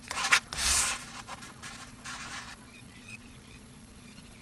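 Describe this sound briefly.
Hand-sanding a chewed-up wooden table-leaf corner with a folded sheet of 220-grit sandpaper.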